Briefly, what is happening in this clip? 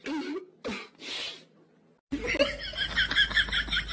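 A few short sobbing breaths.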